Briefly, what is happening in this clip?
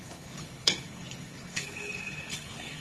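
Fingers mixing rice and curry on a plate, with scattered light clicks against the plate and soft squelching.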